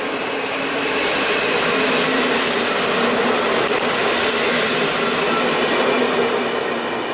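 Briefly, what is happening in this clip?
Passenger coaches of an Intercity train rolling over the rails as an EP07 electric locomotive pulls them out of the station.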